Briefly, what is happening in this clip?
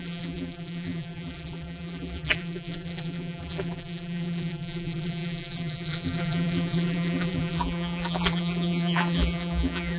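Birds calling in repeated series of quick, high chirps over a steady low hum.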